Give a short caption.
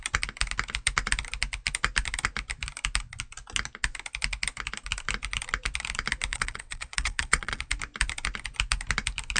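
Continuous fast typing on a Redragon K649 Elf Pro mechanical keyboard with transparent polycarbonate OEM-profile keycaps, a dense run of key clacks, close-miked.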